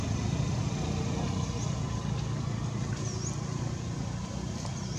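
Steady low rumble of outdoor background noise, with a few faint, brief high chirps scattered through it.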